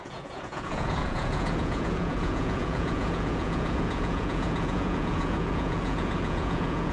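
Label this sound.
truck engine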